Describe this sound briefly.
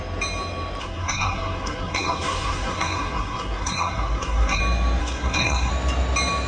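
Railroad crossing bell ringing steadily throughout.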